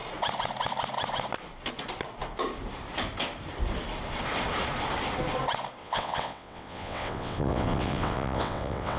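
Airsoft guns firing in an indoor arena: a quick run of sharp snapping clicks at first, then scattered single clicks over the rustle of moving gear.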